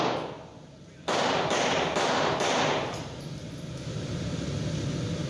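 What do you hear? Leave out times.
Handgun shots at a shooting range: one shot.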